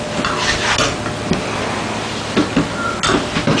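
A few irregular light clicks and metal taps as handmade metal pop-gun sculptures are picked up and handled, the sharpest about a second in and another just after three seconds.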